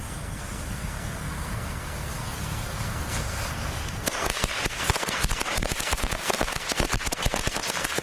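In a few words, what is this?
firecracker string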